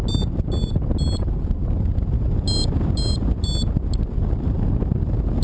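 Strong wind buffeting the microphone in flight, with a paragliding variometer beeping in short runs of about two beeps a second, the sign that the glider is climbing. One run of four beeps, a pause of about a second and a half, then three more beeps, then another pause.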